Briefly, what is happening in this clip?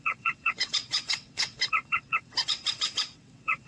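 Common moorhen calling: short, sharp notes repeated in quick runs of several at a time, over and over, with a few longer calls in between.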